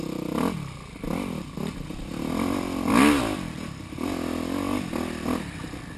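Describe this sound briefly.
Dirt bike engine under riding load, revving up and falling back in repeated throttle bursts with quieter stretches at lower revs, along with clatter and knocks from the bike over rough ground.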